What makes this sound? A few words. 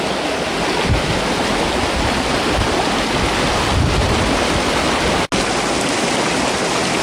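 creek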